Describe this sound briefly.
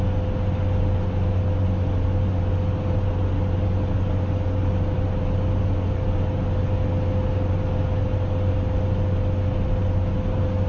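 Cab noise of a GAZelle light truck cruising on a wet highway.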